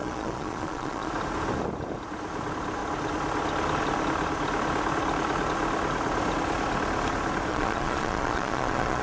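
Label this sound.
truck engine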